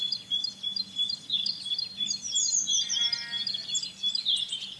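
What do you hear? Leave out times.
Farmyard ambience: small birds chirping and twittering continuously.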